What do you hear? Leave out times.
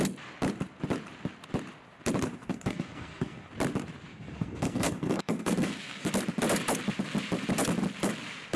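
Rifle fire from many M4-style 5.56 mm carbines along a range firing line.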